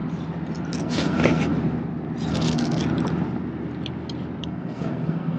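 Handling noise of a spotted bay bass being laid and held on a fish-measuring board: short scrapes and rustles about a second in and again a little before the middle, then a few light ticks.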